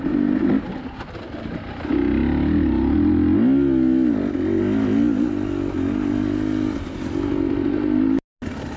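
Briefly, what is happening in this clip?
KTM 300 TPI two-stroke dirt bike engine running while it is ridden up a single-track trail, the revs rising and falling with the throttle.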